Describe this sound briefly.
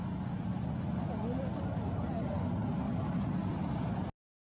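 A steady low mechanical drone, like a running motor, with indistinct voices behind it. It is broken by three short silent cuts.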